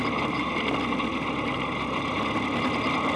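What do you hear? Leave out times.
Dune buggy engine running steadily as the buggy drives along a sandy beach track, heard from on board the buggy.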